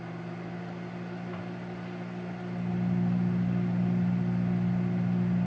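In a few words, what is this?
microwave oven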